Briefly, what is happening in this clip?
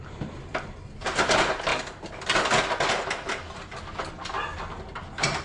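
Knocks, clicks and rustling from things being handled and moved.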